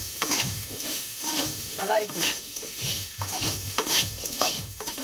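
Steel spoon stirring and scraping boiled cassava cubes around a metal kadai, tossing them in hot tempering oil with a light sizzle of frying. The scrapes come irregularly, a couple a second.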